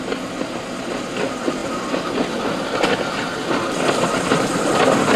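Quarter-scale model streetcar rolling along backyard rail track, wheels clicking over the rail joints, growing louder as it approaches.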